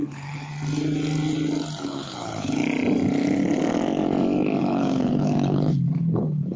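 Homemade trail motorbike engines running and revving up and down across rough ground, one of them carrying a sack of grain. The engine note dips briefly about five and a half seconds in.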